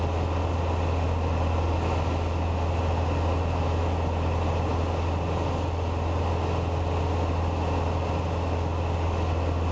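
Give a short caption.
A Citabria 7ECA light plane's 118 hp four-cylinder engine and propeller running at a steady cruise in low-level flight, a constant loud drone that holds even throughout.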